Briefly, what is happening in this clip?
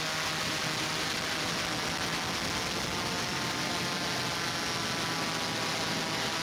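Multirotor camera drone's motors and propellers humming steadily, several pitches drifting slightly up and down over a windy hiss.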